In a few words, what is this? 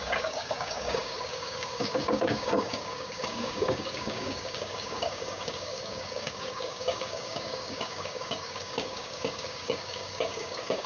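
hammer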